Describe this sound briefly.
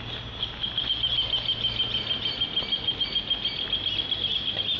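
Insects trilling outdoors.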